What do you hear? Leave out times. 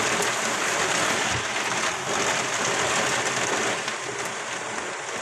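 Heavy rain falling steadily, beating on the window glass.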